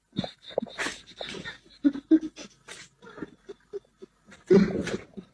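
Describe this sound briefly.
A cat making a run of short, breathy animal sounds.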